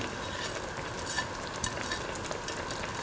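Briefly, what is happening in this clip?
Pot of duck stew with vermicelli simmering on the stove: a steady bubbling hiss.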